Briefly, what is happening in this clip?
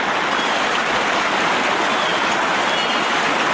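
Steady rush of flowing river water, with faint short high chirps now and then.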